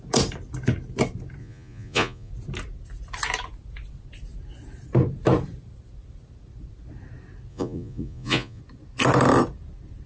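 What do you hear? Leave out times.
Handling clicks and knocks from an underwater strobe's battery compartment and its AA cells: the rechargeable batteries clink together and are tipped out and dropped back in, and the battery cap is worked open and shut. Scattered sharp clicks.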